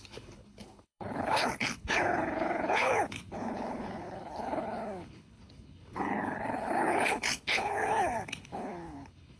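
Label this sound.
puppy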